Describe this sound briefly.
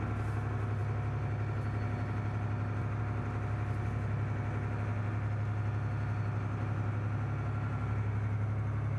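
Passenger boat's engine running steadily under way, a constant low drone with water and hull noise over it.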